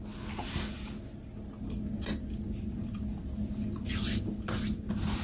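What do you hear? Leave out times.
Handling noise from a hand-held phone: a few sharp clicks and taps.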